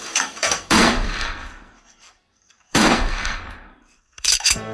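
Gunshot sounds: a couple of sharp cracks, then two loud shots about two seconds apart, each with a long fading echo. A short rapid burst of shots comes near the end and cuts off suddenly.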